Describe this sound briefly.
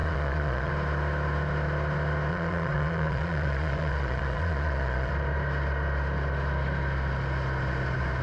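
Formula Vee's air-cooled Volkswagen flat-four engine running at a steady pitch, heard from the cockpit with a steady rush of noise over it.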